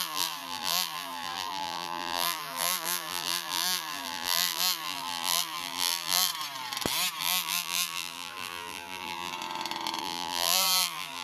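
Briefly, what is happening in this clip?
Small two-stroke engine of a large-scale gas RC buggy being driven hard, its pitch climbing and falling over and over as the throttle is worked.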